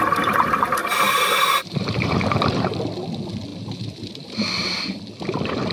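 Scuba diver breathing underwater through a regulator, two breaths. Each is a hissing inhalation followed by a longer bubbling rush of exhaled air.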